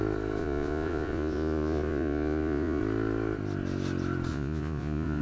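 2021 Honda CRF110F pit bike's small air-cooled four-stroke single, fitted with an aftermarket exhaust, running under throttle on a trail ride. It holds a steady note, rolls off about three seconds in, then picks up again near the end.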